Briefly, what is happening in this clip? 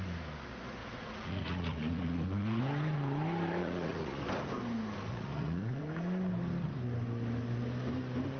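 Off-road 4x4's engine revving hard, its pitch climbing and dropping back over and over as the throttle is worked.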